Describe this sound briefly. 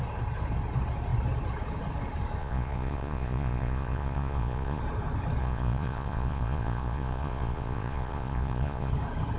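Brushless electric motor and propeller of an FMS J3 Cub RC airplane droning in flight.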